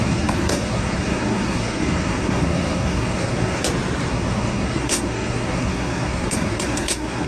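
Steady hiss of heavy rain, with about six sharp clicks or knocks scattered through it, most of them in the second half.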